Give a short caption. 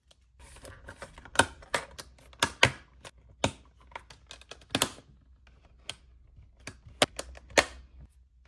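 Snap Circuits parts being fitted onto the plastic base grid: irregular sharp clicks and light clatter as the metal snap connectors are pressed together and the plastic pieces are set down.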